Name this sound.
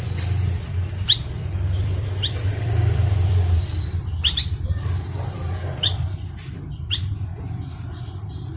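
songbird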